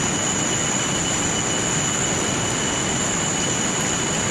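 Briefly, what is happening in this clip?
Insects droning steadily, two unbroken high-pitched tones over an even background hiss.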